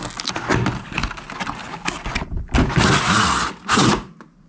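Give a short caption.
Cardboard box and packaging handled while a plastic toy gun is unboxed: irregular knocks, scrapes and rustles of cardboard and hard plastic.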